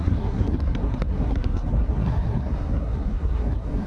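Wind buffeting the microphone of a camera on a moving car: a loud, steady rumble.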